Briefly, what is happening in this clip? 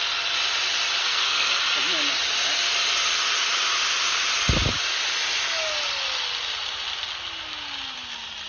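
Hitachi 100 V, 1010 W angle grinder with a 125 mm disc running free with a steady high whine.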